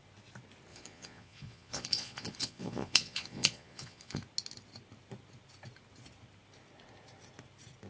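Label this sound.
connector pin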